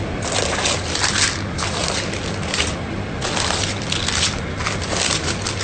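Tissue paper rustling and crinkling as it is unfolded by hand, in several uneven swishes, over a low steady hum.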